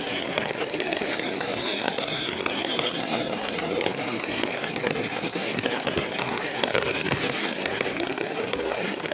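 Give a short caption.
Many fireworks and firecrackers going off at once, near and far: a steady, dense crackle of bangs.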